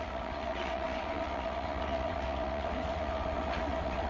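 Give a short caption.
Class 67 diesel locomotive hauling passenger coaches, approaching slowly. Its engine runs with a low rumble and a steady whine, and the sound grows louder as it draws near.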